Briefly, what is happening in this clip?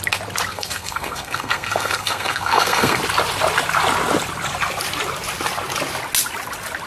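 Shallow, rocky stream water trickling and splashing.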